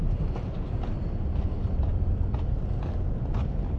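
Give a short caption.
Steady low rumble.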